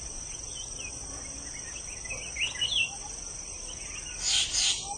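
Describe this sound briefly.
A steady, high two-pitched insect chorus.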